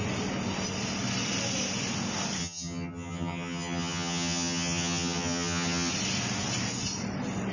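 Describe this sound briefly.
Fiber laser cutting machine cutting sheet steel: a steady loud hiss from the cutting head, with a low hum underneath.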